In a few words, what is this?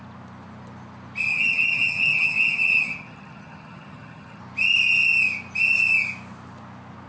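whistle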